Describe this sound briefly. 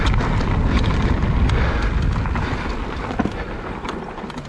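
Mountain bike descending a dirt trail: heavy wind noise on the microphone over tyre roar and the bike rattling, rising and falling with speed.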